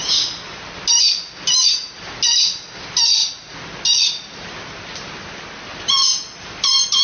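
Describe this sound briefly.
Red lory giving short, high-pitched calls again and again, mostly in runs of two to four with brief pauses between, over a steady hiss of rain.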